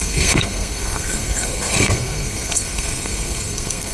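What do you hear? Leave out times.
A few sharp clicks and knocks.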